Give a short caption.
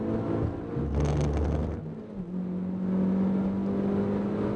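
Renault Clio 200 Cup's 2.0-litre four-cylinder engine working hard at speed, heard from inside the cabin, its note falling and climbing again with each lift and gear change, over tyre and road noise.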